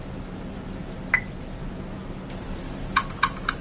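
Short computer click sounds from the Smyle Mouse software's audio feedback: one brief beep about a second in, then a quick run of four or five clicks near the end as a smile registers as a mouse click. A low, steady room hum runs underneath.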